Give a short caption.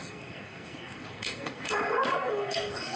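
Close mouth sounds of eating by hand: wet chewing and sharp lip smacks.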